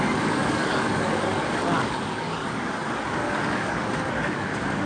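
A kiddie amusement-park train ride running, heard from aboard as a steady, loud rumble.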